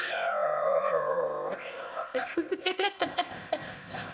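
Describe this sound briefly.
A man and a dog howling together.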